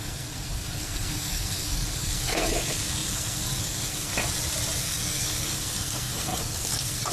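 Crab pieces frying in oil in a metal kadai, a steady sizzle, with a metal spatula stirring and scraping the pan and clicking against it a few times.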